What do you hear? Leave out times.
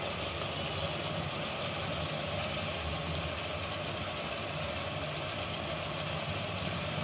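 Steady low hum with a faint hiss of tomato and mutton gravy cooking on a gas stove, the sauce simmering in an aluminium pot without being stirred.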